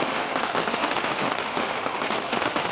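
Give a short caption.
Aerial fireworks: many shells bursting at once in a dense, continuous barrage of bangs and crackling.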